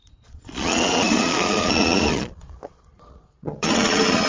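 Cordless drill running in two bursts about a second apart, a steady whine as the bit bores into a ribbed metal sheet to make rivet holes.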